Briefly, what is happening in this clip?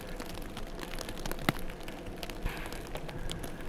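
Heavy snowfall: many scattered, irregular light ticks of falling snow over a soft steady hiss.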